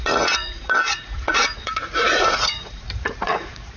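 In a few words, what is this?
cooking pot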